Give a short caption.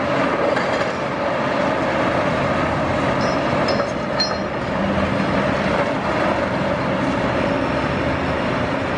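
Caterpillar 349E tracked excavator running steadily under load: its diesel engine and hydraulics drone as the demolition crusher on its arm works through broken concrete and rebar.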